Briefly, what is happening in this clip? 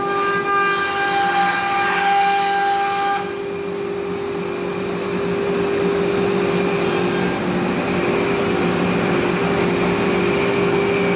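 Thermwood Cut Center CNC router running, its spindle cutting a sheet panel with a steady whine over a constant hiss.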